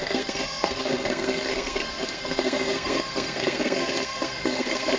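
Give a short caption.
Engine-driven site machinery running steadily, with a constant whine over an uneven churning.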